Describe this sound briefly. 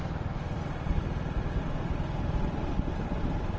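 Motorcycle riding at road speed: steady engine rumble with wind and road noise, and other vehicles swelling past now and then.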